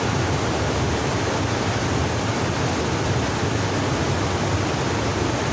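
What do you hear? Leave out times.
Steady, unbroken rush of fast-flowing river water.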